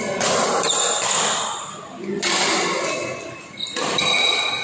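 Badminton rackets striking the shuttlecock several times during a rally, sharp hits with a short ring of hall echo, and high shoe squeaks on the court floor near the end.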